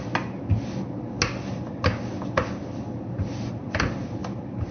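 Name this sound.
rolling pin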